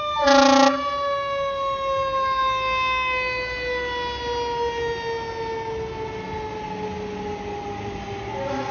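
Fire engine's siren, wound up just before, slowly winding down with a long falling wail, the slow coast-down of a mechanical siren. A loud air-horn blast about half a second in, and the air horn sounds again near the end.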